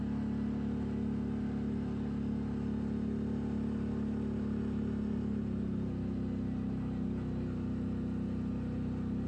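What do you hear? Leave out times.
CFMoto CForce 1000 ATV's V-twin engine running through an Akrapovic exhaust at steady revs while riding. The engine note shifts a few times.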